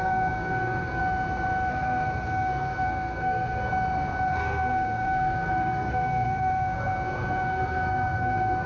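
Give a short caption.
Railway level-crossing warning alarm sounding one steady, unbroken high tone, with the engines of motorbikes and cars idling underneath as they wait at the closed crossing.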